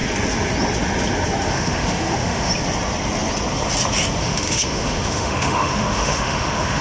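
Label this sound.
ambient noise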